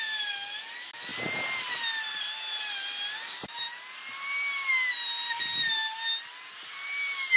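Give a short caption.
Handheld trim router running at high speed as its bit rounds over the edges of heart-shaped cutouts in a pine tabletop, its whine dipping and rising in pitch as the load changes.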